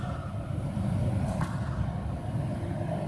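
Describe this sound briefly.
Squash ball being hit back and forth in a rally.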